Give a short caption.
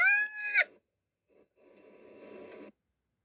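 A woman's high-pitched laughter in short gasping bursts and a drawn-out squeal.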